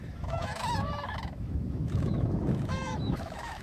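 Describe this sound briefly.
Flock of sandhill cranes calling: many overlapping rolling, rattling bugle calls.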